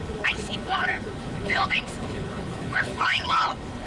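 A few short, high-pitched spoken phrases over a steady low rumble.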